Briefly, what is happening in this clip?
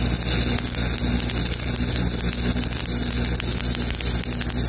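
Stick-welding arc burning on a 1/8-inch electrode: a steady crackling hiss, over a steady low hum.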